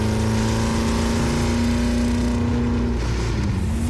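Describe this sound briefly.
Ford GT40's straight-piped V8 under hard acceleration. Its pitch climbs steadily and drops back sharply several times as it shifts up through the gears.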